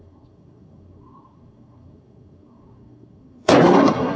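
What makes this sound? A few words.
rifle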